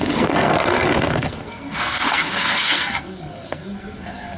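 Clatter and clinks of a steel plate and small clay bowls being handled, followed about two seconds in by a brief rustling hiss. Birds chirp faintly through the quieter last part.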